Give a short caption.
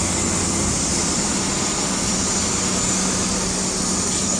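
Heavy diesel engine running steadily at low speed.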